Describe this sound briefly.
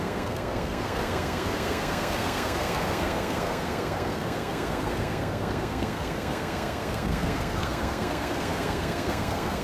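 Steady wash of waves and wind buffeting the microphone.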